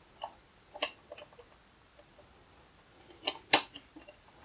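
Small hard-plastic clicks and taps as a plastic toy wheel is pushed onto the motorcycle's axle, with a sharp click about a second in and two louder clicks in quick succession near the end.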